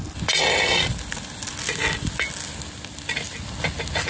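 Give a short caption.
Vegetable kookoo sizzling in oil on a metal griddle while a metal spatula scrapes and taps across the griddle, cutting it into wedges.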